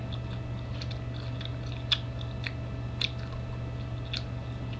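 A person chewing food close to the microphone, with a few sharp crunchy clicks scattered through, over a steady low hum.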